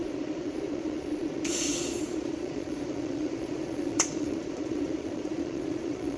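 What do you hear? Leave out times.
Small neodymium magnets and a steel box cutter blade clicking and clinking as they are set down on a steel welding table.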